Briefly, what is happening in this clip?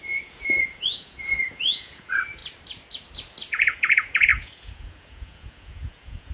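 Thrush nightingale singing in varied phrases: short whistled notes and upward slurs, fast clicking trills and harsh rasping rattles, with pauses between phrases.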